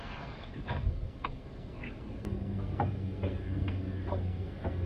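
Scattered small clicks and ticks of fishing tackle being handled in a boat, with a low steady hum coming in about halfway through.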